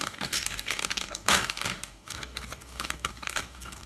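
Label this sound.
plastic bag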